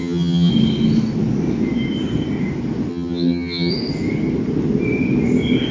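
Forest birds calling: short, high whistled notes, some rising, come every half second or so. A steady low rumble runs underneath.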